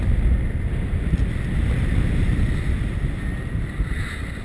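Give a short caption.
Wind buffeting the microphone of a camera carried in paraglider flight.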